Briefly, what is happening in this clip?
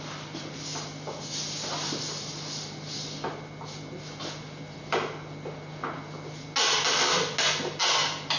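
Handling noises as a cake tier and its board are set onto a stacked cake on a turntable: scattered light clicks and knocks with soft rustling.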